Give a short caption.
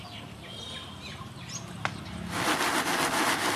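Outdoor yard ambience.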